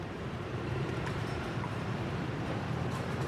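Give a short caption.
Steady roar of street traffic, with a few sharp knocks from a cleaver chopping on a wooden board.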